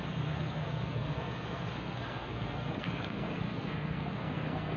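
Steady hiss of background noise with a low hum underneath, and a few faint clicks, the sharpest just before the end.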